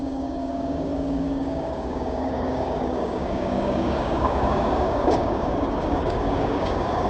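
Road traffic moving off over a reopened level crossing: car engines and tyres, a rumble that slowly builds, with one short click about five seconds in.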